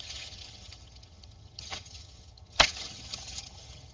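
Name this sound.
shotgun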